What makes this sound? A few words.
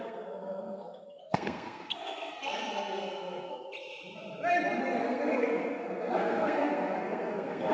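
badminton racket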